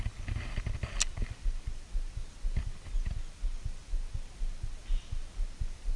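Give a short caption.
Low, irregular thumps and rumble on an action camera's microphone.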